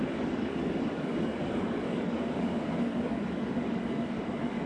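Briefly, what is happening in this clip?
Rhaetian Railway ABe 8/12 Allegra electric train running downhill through curves, heard from a carriage window: a steady rumble of wheels on rail.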